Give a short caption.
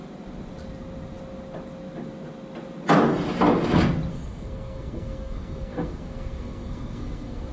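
Metal rear-door hardware of an aluminium tipper trailer being worked.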